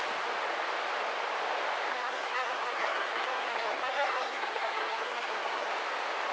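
Steady, even rushing of sea water and wind heard from the deck of a cruise ship under way, with no distinct events.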